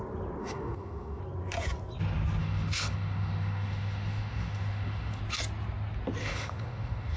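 A putty knife scraping and tapping as it spreads thickened-epoxy fairing compound onto a fiberglass boat hull, with four short sharp scrapes or taps spaced a second or two apart. A steady low hum runs underneath.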